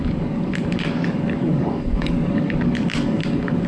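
Raw lobster tail shell crackling and clicking as hands pry the cut shell open and work it loose from the meat: scattered small cracks, about one or two a second.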